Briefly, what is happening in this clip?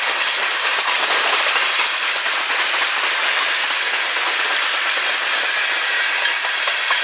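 Freight cars (tank cars and covered hoppers) of a manifest train rolling past close by: steady wheel-on-rail noise with a deep rumble.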